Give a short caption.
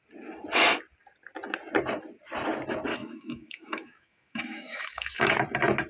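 A wristwatch on a stainless steel link bracelet being picked up, turned over and handled, the metal links clinking and rustling with a few sharp clicks.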